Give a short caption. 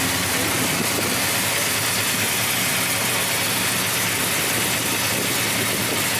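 Car engines running: first a deep, steady rumble.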